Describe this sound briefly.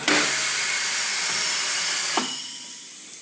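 IYASAKA SICE S419GP tire changer run through its pedal and hand controls.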